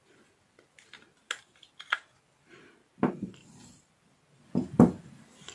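Small plastic clicks and taps as AA batteries are pulled out of a TV remote's battery compartment and set down: a few light clicks, then two louder knocks about three and five seconds in.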